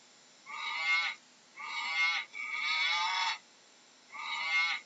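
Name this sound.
animal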